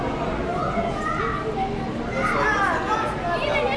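Many children chattering and calling out at once, their voices overlapping into a steady babble.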